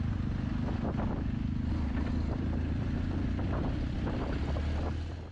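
Motorcycle running on the road, a steady low rumble under a hiss of noise with scattered knocks; it cuts off suddenly just before the end.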